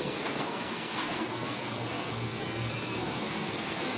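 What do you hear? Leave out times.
Rotary veneer peeling lathes and other plywood mill machinery running.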